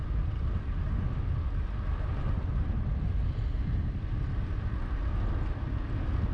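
Wind buffeting the microphone of a bike-mounted action camera while riding: a steady, low rush without breaks.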